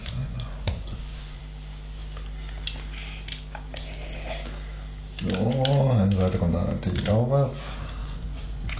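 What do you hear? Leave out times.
Loose plastic LEGO bricks clicking and clattering as hands rummage through a pile of pieces and press bricks onto a build, with scattered sharp clicks throughout.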